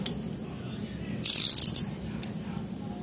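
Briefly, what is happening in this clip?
Handling noises of art supplies being slipped into the elastic loops of a canvas pencil roll: scattered clicks, taps and fabric rustles.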